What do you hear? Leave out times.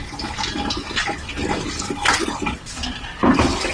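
Water splashing onto concrete as it is poured from a plastic dipper and scooped from a bucket, with scattered sharp splashes.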